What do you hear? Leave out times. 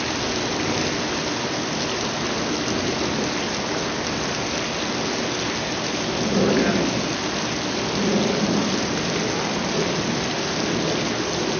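Steady, even hiss of outdoor background noise.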